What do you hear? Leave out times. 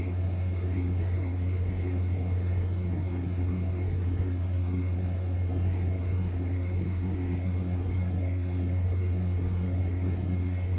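Steady low industrial rumble from an offshore oil and gas installation, loud and unchanging, with a faint steady high whine over it.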